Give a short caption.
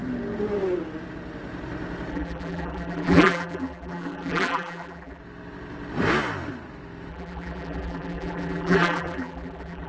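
Onboard sound of a Yamaha superbike's engine running.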